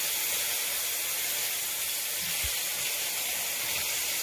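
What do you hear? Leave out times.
Rabbit pieces frying in olive oil in a nonstick frying pan, a steady sizzle.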